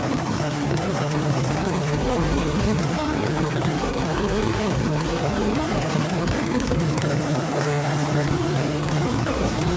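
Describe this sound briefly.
Turnigy Park 250 2200 kV brushless motor driving a 5 x 4.3 propeller on a Turnigy Bonsai flying wing, a steady buzzing whine picked up by a camera on the airframe, over a rush of air.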